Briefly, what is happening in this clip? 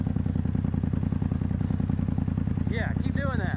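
Side-by-side UTV engine running steadily at low revs while the vehicle works against a tree on a rock-crawling trail.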